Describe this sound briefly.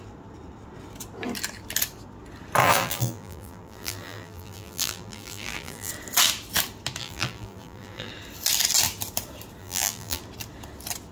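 Tape being picked and peeled off a hard plastic top loader: scattered short rasps of tape tearing away, with light clicks and taps of the plastic holder in between and pauses between bursts.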